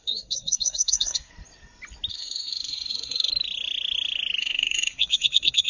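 Domestic canary singing: a quick run of repeated rising notes, then a long rapid trill that slowly falls in pitch, then more fast repeated notes and a few slower upswept notes near the end.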